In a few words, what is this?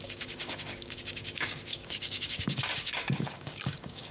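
rubbing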